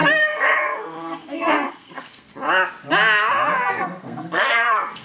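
Frightened cat yowling and growling in distress while restrained in a head cover, about five drawn-out cries with a wavering pitch, the longest about three seconds in.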